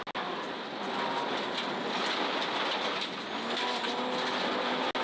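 Inside a car driven fast on a gravel road: loud, steady gravel and tyre noise, stones crackling and rattling under the car, over the faint sound of the engine running. The sound cuts out briefly twice near the start.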